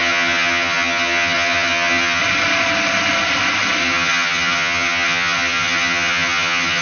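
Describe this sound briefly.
Electric food processor running steadily, grinding boiled moong dal and potatoes with spices into a thick paste.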